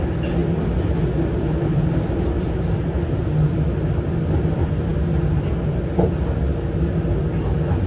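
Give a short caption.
Keihan Katano Line train heard from inside the passenger car while running: a steady rumble of wheels on rail with a faint steady hum under it, and one short sharp click late on.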